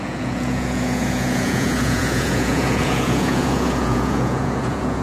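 A road vehicle driving past close by, its engine and tyre noise rising to a peak about halfway through and then fading.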